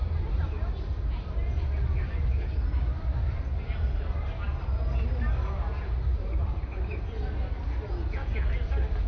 Zhongshan Park Station, Shanghai - walking into Station
From the mall to the subway station, Train stops, Voice message broadcasting station, Trains traveling through, Binaural recording, Zoom H6+ Soundman OKM II
Putuo, Shanghai, China